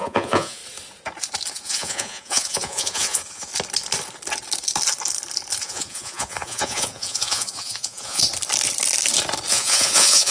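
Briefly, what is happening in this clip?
Plastic shrink wrap being torn and peeled off a DVD case.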